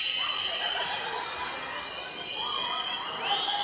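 A theatre audience whistling together: many overlapping, sustained high whistles, a few of them rising in pitch near the end. The whistling is the cue for the hypnotised volunteers to dance faster.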